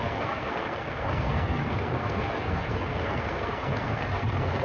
The old church of Geamana village is partially submerged by polluted water tainted with different chemicals from the copper mine near Rosia Montana, central Romania. The lake is changing colour according the technology used up in the mine.